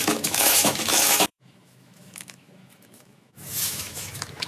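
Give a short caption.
Hands squeezing, stretching and poking slime: dense runs of sticky crackles, pops and squelches.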